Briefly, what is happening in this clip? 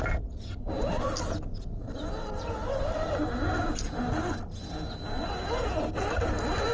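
Surpass Hobby 550 brushed electric motor and drivetrain of a 1/10-scale RC rock crawler whining as it drives on grass, the pitch wavering with the throttle.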